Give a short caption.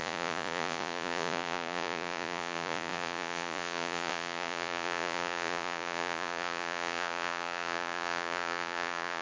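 Two heritage NSW diesel locomotives, a 43 class and a 44 class, passing close at low speed with their carriages, their engines running, with wheels clattering over the rail joints and squealing faintly on the curve.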